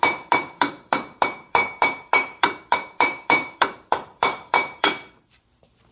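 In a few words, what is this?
mallet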